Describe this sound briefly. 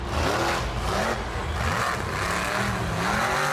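Monster truck engine revving hard, its pitch climbing and dropping several times as the truck drives and turns.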